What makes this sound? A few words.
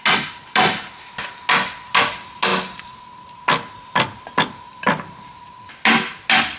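hammer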